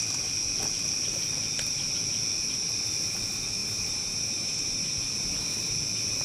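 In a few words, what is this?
insects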